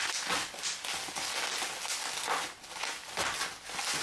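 Packaging crinkling and rustling in irregular bursts as a parcel is unwrapped by hand.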